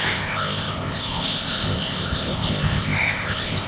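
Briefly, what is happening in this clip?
Outdoor ambience: birds chirping again and again over a steady low rumble.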